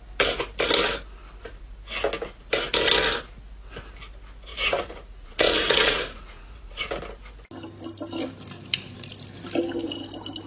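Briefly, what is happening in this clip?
A cat paws a metal food bowl about on a wooden floor.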